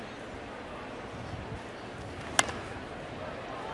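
Steady ballpark crowd murmur, with one sharp crack of a baseball bat fouling off a pitch about two and a half seconds in.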